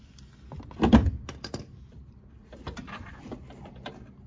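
Metal hand tools working on a car's front tension arm bolt: a loud clank about a second in, then a quick run of sharp clicks and scattered lighter ticks and taps as the bolt is loosened.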